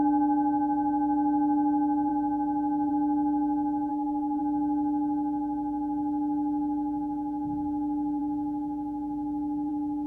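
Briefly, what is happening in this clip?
Forged Tibetan singing bowl tuned to the note D (294 Hz), ringing out after a single mallet strike. One steady tone with fainter higher overtones fades slowly.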